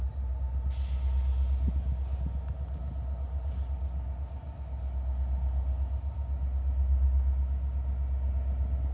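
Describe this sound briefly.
Canadian National SD60 locomotive's turbocharged V16 diesel approaching. It makes a steady low rumble with faint steady higher tones, and it grows slowly louder as the train draws near.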